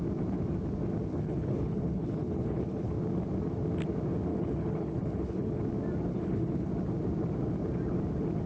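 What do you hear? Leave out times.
Cabin noise of an Airbus A340-300 airliner rolling on the ground after landing: a loud, steady low rumble of its four CFM56 engines and the wheels, heard through the cabin wall.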